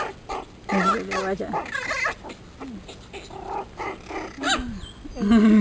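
Pomeranian puppies vocalizing in short bouts, mixed with a woman's voice.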